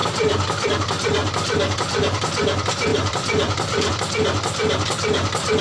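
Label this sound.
stationary diesel engine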